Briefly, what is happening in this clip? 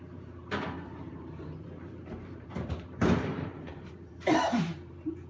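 Kitchen handling sounds: a soft knock.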